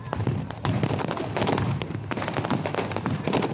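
Staged battle gunfire: a rapid, dense run of blank shots and bangs over a steady low rumble of a tank engine.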